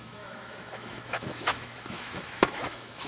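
Tennis balls being struck by rackets and bouncing on an indoor court during a live rally: a few sharp pops spaced under a second apart, the loudest about two and a half seconds in, over a low steady hum.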